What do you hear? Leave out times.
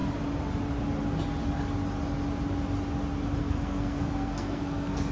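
Kawasaki & CSR Sifang C151A metro train running, heard from inside the carriage.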